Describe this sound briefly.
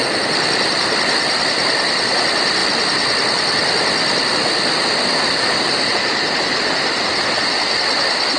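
A steady, high-pitched insect chorus, chirping with a fast even pulse.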